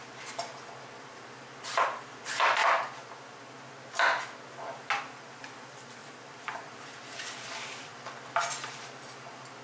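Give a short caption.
Chef's knife slicing apples on a wooden cutting board: a run of sharp, irregular knocks as the blade cuts through and meets the board.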